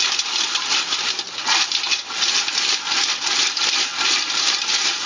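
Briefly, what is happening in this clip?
Fried breadfruit chips being tossed in a steel vessel, a dense continuous rustling and clattering of crisp chips against each other and the metal as they are mixed with red chilli powder.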